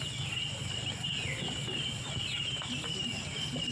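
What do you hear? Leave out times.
Crickets chirping steadily in a high, rapidly pulsing trill, with scattered light taps as chickens peck winged termites off the ground.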